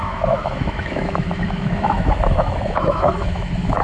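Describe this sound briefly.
Muffled underwater sound picked up by a camera held beneath the river's surface: a steady gurgling wash with a faint low hum.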